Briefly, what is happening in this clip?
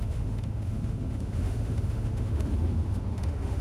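Car driving along the road.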